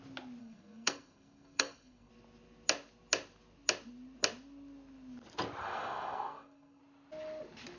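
Six sharp clicks over about three and a half seconds from a 3D-printed robot-arm gear joint as it is worked by hand while holding a weighted bar, followed by a short rustling burst about five and a half seconds in.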